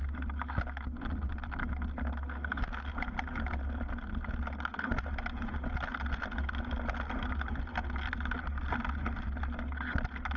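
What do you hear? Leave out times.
Mountain bike ridden over a dirt forest trail, heard through a GoPro mounted on the bike: a steady deep rumble from the tyres and frame, with many small knocks and rattles from the bike over the bumps.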